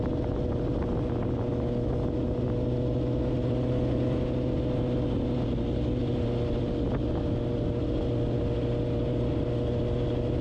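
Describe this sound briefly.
Yamaha Raptor super quad's R1 1000cc inline-four engine running under way.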